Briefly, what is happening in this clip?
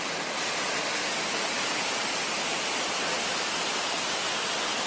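Water spilling over a river anicut (weir), with a steady rushing sound.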